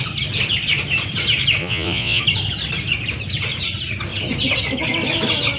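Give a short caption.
A flock of month-old chicks peeping together, a dense, busy chorus of high peeps.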